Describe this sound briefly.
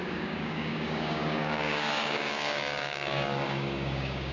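Engines and propellers of two aerobatic biplanes running overhead.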